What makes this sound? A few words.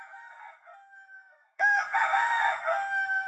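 rooster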